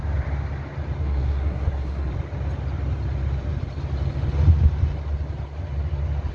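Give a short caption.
Wind buffeting the microphone.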